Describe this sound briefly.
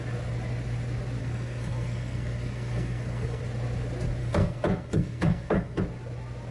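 A knife chopping on a wooden cutting board.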